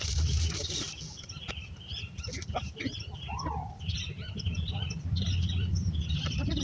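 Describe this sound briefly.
Birds chirping intermittently in the surrounding trees, many short high calls scattered through, over a low, uneven rumble.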